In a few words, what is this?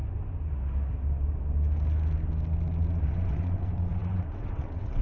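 car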